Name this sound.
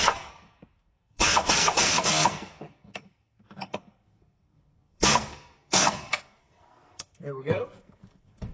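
power ratchet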